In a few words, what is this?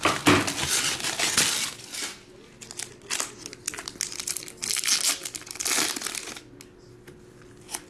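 card pack wrapper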